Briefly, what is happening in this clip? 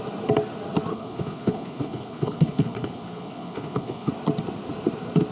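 Typing on a computer keyboard: irregular keystroke clicks in short runs with small gaps, as a web search query is typed.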